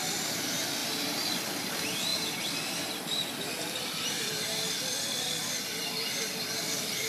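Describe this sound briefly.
Radio-controlled cars running on a track, their motors giving high whines that rise and fall.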